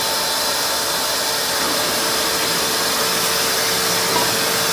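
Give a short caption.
A shop vacuum spins up and runs steadily.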